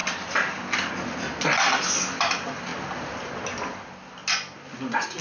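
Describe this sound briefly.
Metal spoons clinking and scraping against porcelain soup bowls and cups as two people eat soup quickly, a string of irregular sharp clinks.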